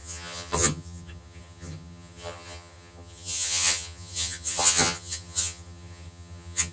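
Logs and pine cones being laid by hand in a wood-burning stove's firebox: a few short quiet scrapes and rustles of wood, with a knock about half a second in.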